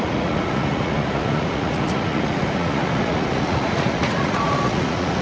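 Boeing 747-400 jet engines at takeoff thrust, a steady, unchanging rush of noise.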